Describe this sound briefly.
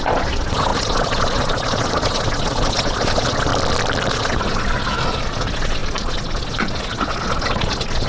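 Chicken curry bubbling as it simmers in an earthenware pot, a steady wet bubbling.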